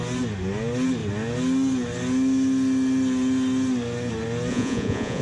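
Polaris Pro RMK 800 two-stroke snowmobile engine running hard through deep powder. Its revs hold high and dip briefly twice, about half a second in and again about four and a half seconds in, climbing back each time.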